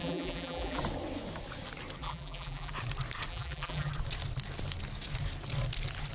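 Metal fittings of a French bulldog's harness and leash clinking in quick, irregular ticks as the dog trots on its lead, with the walker's footsteps underneath.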